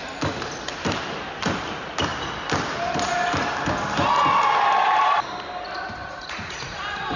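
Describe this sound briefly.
Players shouting calls to one another during an ultimate frisbee point, echoing in a large sports hall, with running footfalls and sharp taps on the wooden court.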